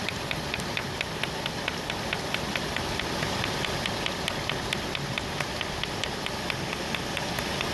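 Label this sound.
stone pounding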